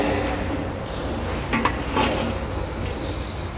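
A thin stream of used CVT transmission fluid trickling steadily into a pool of drained oil in a drain pan, with a few faint knocks. This is the old fluid draining out at the start of a transmission fluid change.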